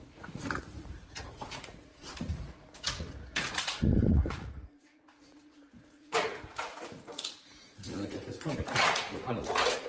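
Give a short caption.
Footsteps and movement of several people walking through a building.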